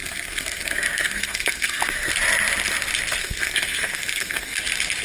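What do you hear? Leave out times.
Muffled water noise picked up by a camera in a waterproof housing during a spearfishing dive.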